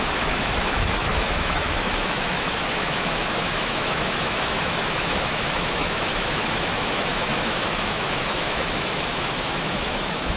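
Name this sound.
stream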